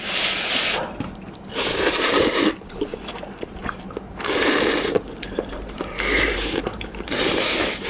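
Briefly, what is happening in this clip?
Slurping spicy instant ramen noodles and broth from chopsticks and spoon: about seven separate slurps.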